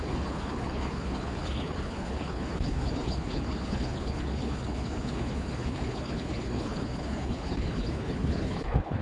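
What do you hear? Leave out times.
Outdoor countryside ambience: wind rumbling on the microphone, over faint steady high insect calls and quick high chirps.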